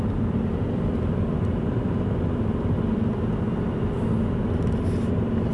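Steady road and engine noise of a moving car, heard from inside the cabin, with a faint constant hum.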